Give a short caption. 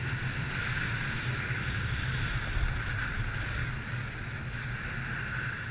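Sliding downhill on groomed snow: a steady scraping hiss of edges on the snow, with wind rumbling on the microphone.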